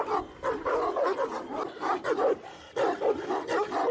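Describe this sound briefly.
A pack of Kangal dogs barking together, many voices overlapping in a dense, continuous chorus.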